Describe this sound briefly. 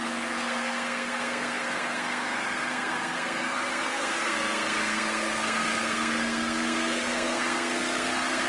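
Stock car's V8 engine running at speed on an oval, heard from inside the cabin, its pitch rising and falling slowly as the car goes around the track.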